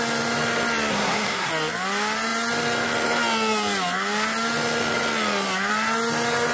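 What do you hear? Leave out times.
Chainsaw running at high revs.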